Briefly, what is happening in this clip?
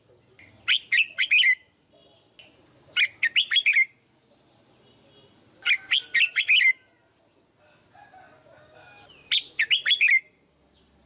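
Red-whiskered bulbul singing.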